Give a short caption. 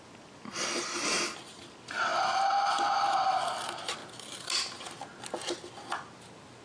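Card stock and patterned paper handled and shuffled against each other: a brief rustle.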